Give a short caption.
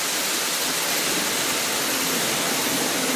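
Several Märklin H0 model trains running at once on metal track: a steady whirring rush of wheels and small electric motors, with a faint hum that rises and falls slightly.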